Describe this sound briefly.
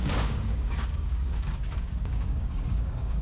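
1988 VW T2 van's engine and road noise heard from inside the cabin while driving over a dirt track: a steady deep rumble with scattered knocks and rattles.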